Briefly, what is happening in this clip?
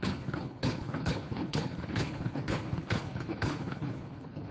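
Daytime aerial fireworks: a rapid series of sharp bangs from shells bursting overhead.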